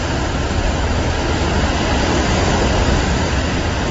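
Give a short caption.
Steady wind rumble on the microphone over the even wash of the sea.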